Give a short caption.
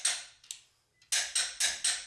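Wrench ratcheting on the track bar bracket bolts as they are torqued down.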